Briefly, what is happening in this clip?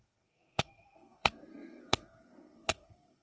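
Flint and steel striking.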